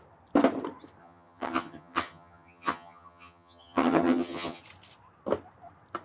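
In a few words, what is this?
food chopping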